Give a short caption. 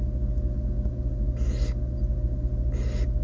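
Barn owl nestling's begging calls: six short hoarse hisses.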